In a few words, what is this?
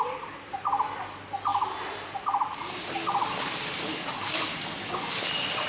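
bird, broom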